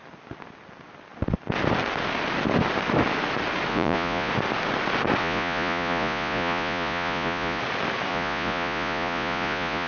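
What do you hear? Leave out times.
Steady hiss of an old newsreel soundtrack, dotted with occasional sharp clicks and pops.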